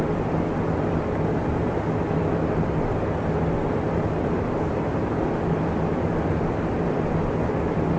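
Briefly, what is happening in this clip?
Steady low rumbling noise with a faint hum in it, unchanging throughout.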